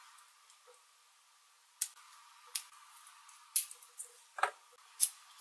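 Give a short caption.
Victorinox Swiss Army knife blades and tools being opened and closed by hand: rapid metallic clicks, snaps and rattles of the spring-loaded tools.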